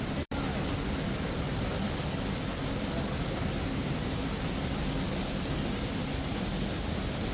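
A waterfall's loud, steady rush of falling water, with a split-second break about half a second in.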